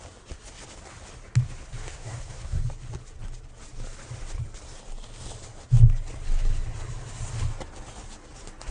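Hands working a freshly turned, stitched fabric piece: soft fabric handling with irregular low thumps, the heaviest about five and a half seconds in.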